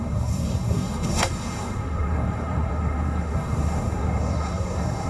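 A golf six-iron, played as a soft three-quarter shot, striking the ball: one sharp, crisp click about a second in. A steady low hum runs underneath.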